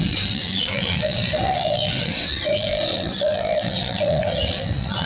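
Birds calling in the background: a run of short low notes repeating every half second or so, with a few higher chirps.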